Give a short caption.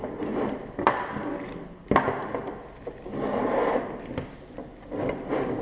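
Three-strand polypropylene rope drawn through two triple-sheave tackle blocks in about six short pulls, the sheaves turning and the rope rubbing, while the blocks are pulled tight together. A few sharp knocks of the metal blocks on the wooden tabletop come in between.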